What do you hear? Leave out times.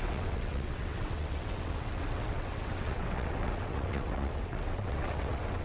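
Strong wind buffeting the microphone over the rush of waves and spray along the hull of a sailing yacht heeled hard and beating close-hauled through a rough, overpowering sea.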